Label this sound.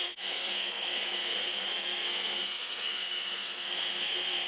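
power tool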